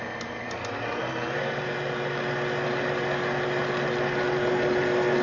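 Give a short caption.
Electric stand mixer with a dough hook running, mixing flour into cookie dough.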